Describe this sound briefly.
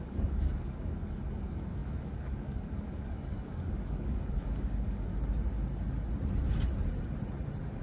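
Steady low road and engine noise of a car, heard from inside the cabin while driving.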